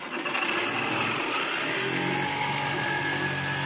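A motor or engine running steadily, with a steady hum joining in about two seconds in.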